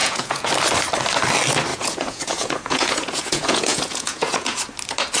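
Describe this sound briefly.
Yellow paper mailer envelope being slit open with a folding knife and crinkled and rustled as it is handled, a dense run of sharp crackles.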